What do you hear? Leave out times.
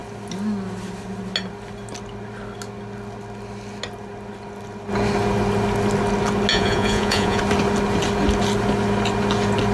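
Eating sounds at a meal: forks and cutlery clinking on plates, a few sharp clicks.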